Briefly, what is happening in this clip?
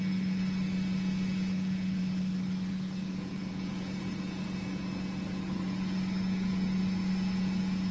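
Hoover Spinarinse 3012A spin dryer's motor and drum running at spin.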